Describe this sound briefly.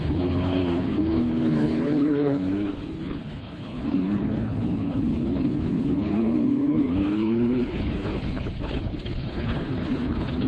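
Sherco 300 enduro motorcycle engine being ridden hard, its pitch climbing and dropping over and over with the throttle and gear changes.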